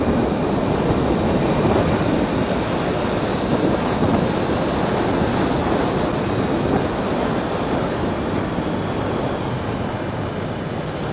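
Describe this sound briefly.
Motorcycle ridden at road speed, heard as steady wind rushing over the camera microphone with the Yamaha YZF-R1's engine running underneath.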